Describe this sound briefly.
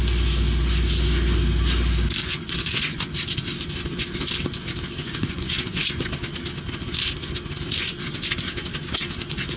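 Hands folding and pressing soft biscuit dough on a floured plastic mat: irregular soft pats and scratchy rustles.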